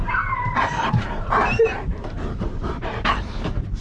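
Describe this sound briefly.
Recorded cocker spaniel puppy howling, played through laptop speakers: three bouts of short, high whines, each falling in pitch.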